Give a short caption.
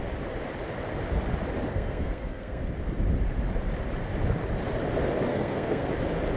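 Sea waves surging and breaking over a rocky shoreline.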